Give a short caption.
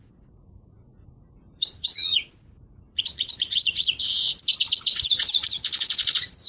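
A pet finch singing.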